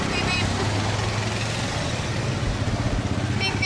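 Motorcycle engine idling close by, a steady low putter with a fast even pulse, amid street traffic.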